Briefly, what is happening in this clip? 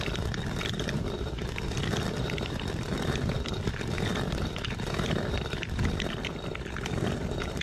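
Hand-turned stone quern (chakki) grinding black gram: the upper stone rumbles steadily round on the lower one, and the grains crack between them in a stream of small crackles.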